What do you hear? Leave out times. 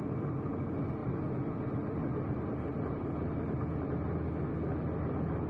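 Engine and road noise of a vehicle being driven along a road, a steady low drone.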